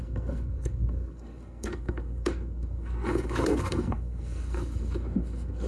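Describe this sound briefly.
Small clicks, scratches and rustles of hands working plastic and metal parts: a fuel selector valve's retaining nut being threaded on and hand-tightened through a generator's plastic side panel. A steady low hum runs underneath.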